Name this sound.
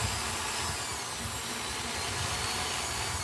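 electric drill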